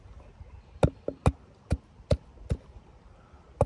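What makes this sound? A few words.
knocking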